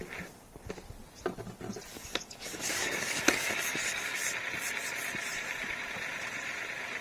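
Light knocks and clicks from a carbon fishing pole being handled on a seatbox. About two and a half seconds in, a steady hiss sets in and stays, with one sharp click soon after it starts.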